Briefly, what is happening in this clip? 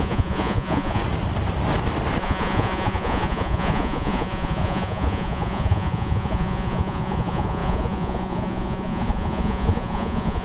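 KTM 1290 Super Duke R's V-twin engine running under way.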